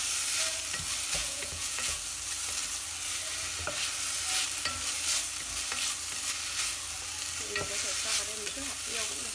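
Beef and green beans sizzling in a hot stainless steel pot while a wooden spatula stirs them, with irregular scrapes and knocks of the spatula against the pot.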